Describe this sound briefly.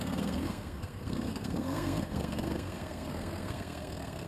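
Gas Gas dirt bike engine revving up and falling back again and again as it is ridden along a rough trail, with clatter from the bike.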